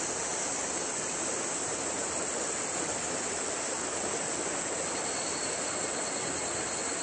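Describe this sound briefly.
Stream water pouring into a rocky pool, a steady loud rush that does not let up.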